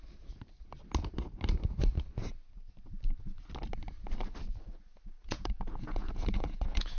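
Handling noise from a handheld camera being turned around and adjusted: an irregular string of knocks, rubbing and scraping on the microphone over a low rumble.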